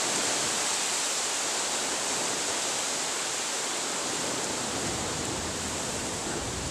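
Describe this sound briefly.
Steady rushing background noise, even and unbroken.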